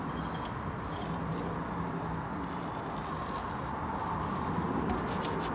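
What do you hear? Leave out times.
Paint roller working bitumen blacking onto a narrowboat's steel hull.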